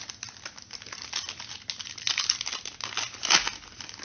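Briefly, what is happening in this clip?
Foil wrapper around an encased trading card being torn open and crinkled by hand.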